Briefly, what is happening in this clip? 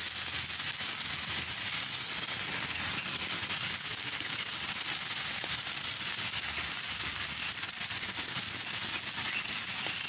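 Beef steaks sizzling on a hot granite stone slab over a wood fire: a steady hiss with scattered small crackles.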